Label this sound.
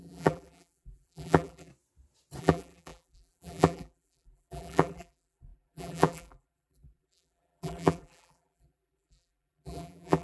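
knife chopping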